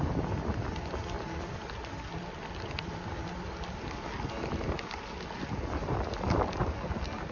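Wind buffeting a bicycle handlebar-mounted phone's microphone while riding, an uneven low rumble with scattered short ticks.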